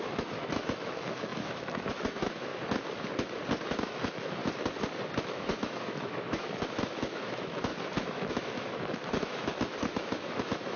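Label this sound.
fireworks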